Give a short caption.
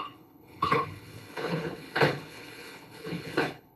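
Dishes and cutlery clinking and clattering in short irregular bursts.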